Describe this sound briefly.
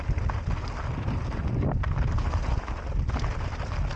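Wind buffeting the microphone on a fast mountain-bike descent, over the rumble of tyres on a rough dirt trail, with scattered sharp clicks and knocks from the bike over bumps.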